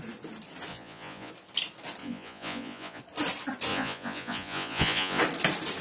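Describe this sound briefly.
Wrapping paper crinkling and rustling in irregular handfuls, with sticky tape being pulled and handled.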